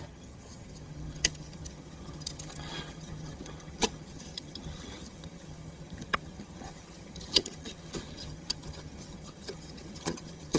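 Scattered light clicks and ticks, growing more frequent in the last few seconds, as hands handle the metal head gasket lying on the cylinder block deck of a 6.7 Cummins diesel.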